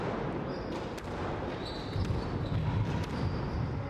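Squash rally: the ball struck by rackets and smacking off the walls about once a second, with short high squeaks of shoes on the hardwood court floor in between.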